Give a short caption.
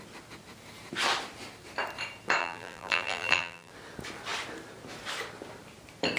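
Steel horseshoe being handled and worked in the hands for a braced bend: a string of irregular short knocks and clinks, a few of them with a brief metallic ring.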